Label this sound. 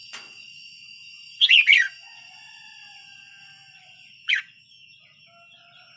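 bulbul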